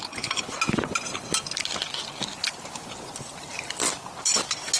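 Eating sounds: spoons tapping and scraping against bowls, with crunchy chewing of toasted sesame rice crackers, as scattered soft clicks and crunches, a little louder about four seconds in.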